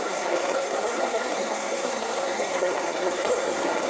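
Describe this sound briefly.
Steady cabin noise inside a Solaris Urbino 18 III articulated city bus, a hiss and hum with a faint steady whine.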